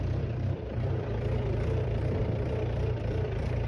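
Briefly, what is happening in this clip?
Farm tractor's diesel engine running steadily under load, heard from on board while it tows a loaded trolley.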